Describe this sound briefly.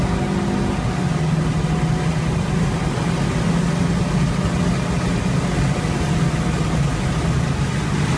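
Car engine and road noise heard from inside the cabin at highway speed. Early on the engine note dips briefly and recovers.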